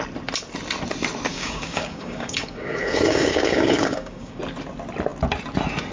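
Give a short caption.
Close-miked eating: small chewing clicks.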